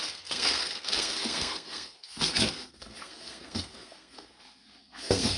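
Packing material rustling and crinkling in irregular bursts as items are handled, the loudest stretch about five and a half seconds in.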